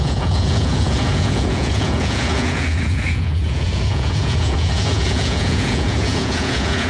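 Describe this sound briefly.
Czech Railways passenger coaches rolling past at close range: a loud, steady rumble of steel wheels on the rails.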